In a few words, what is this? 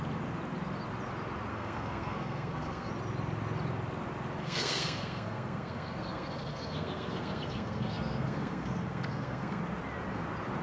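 outdoor ambience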